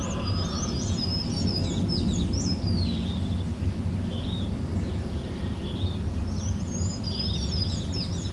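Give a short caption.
Dawn chorus of many small birds.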